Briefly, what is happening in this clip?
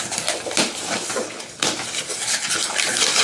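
Hands rummaging through fly-tying materials and tools at a bench: a dense run of rustling, clicking and clattering with several sharp knocks.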